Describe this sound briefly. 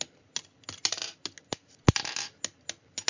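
Small hard plastic parts of an SD Gundam model kit being handled, clicking and clattering together.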